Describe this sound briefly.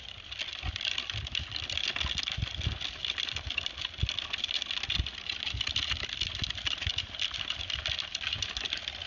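Hard plastic wheels of a child's Big Wheel tricycle rolling over rough asphalt: a steady rattling clatter, with low thumps throughout.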